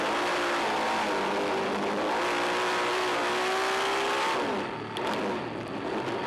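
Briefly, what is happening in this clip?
Superstock speedway car's V8 engine heard from inside the cockpit at racing speed, running loud on the throttle with a wavering pitch.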